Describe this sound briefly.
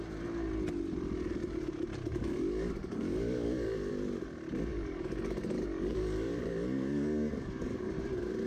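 KTM dirt bike engine under way, revving up and falling back again and again as the throttle is opened and rolled off through the gears.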